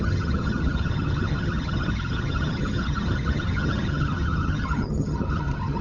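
Spinning fishing reel being cranked while reeling in a hooked small fish, a thin steady whirring whine that breaks off about four and a half seconds in and resumes a little lower. Wind buffets the microphone throughout as a constant rumble.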